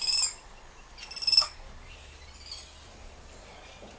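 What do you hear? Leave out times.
Spider monkeys calling.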